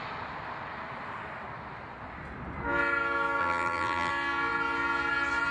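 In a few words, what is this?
train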